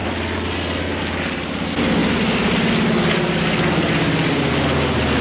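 Twin-engine World War II bomber flying low overhead, its piston engines and propellers making a pulsing drone that is pretty dang loud and grows louder about two seconds in as the plane comes over.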